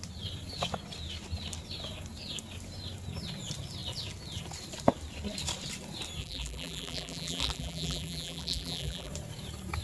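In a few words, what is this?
bird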